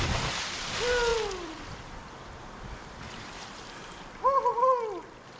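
A person jumping into a river with a splash right at the start, followed by two short shouts or whoops, one about half a second in and one near the end.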